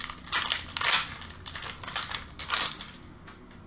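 Hockey card pack wrapper crinkling in the hands as a pack is opened: several short rustles, the loudest about a second in.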